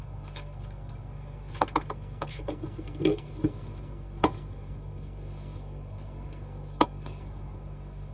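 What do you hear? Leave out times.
Two portable battery-powered electric coffee grinders grinding beans together.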